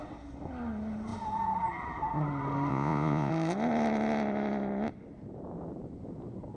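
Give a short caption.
A car engine revving up and down over and over as the car is thrown through a cone course, with tyres squealing and skidding.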